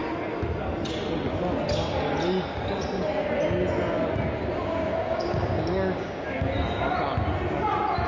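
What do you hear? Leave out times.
Basketball game in a gym: the ball dribbled on the hardwood floor, with players' and onlookers' voices calling out and echoing in the large hall.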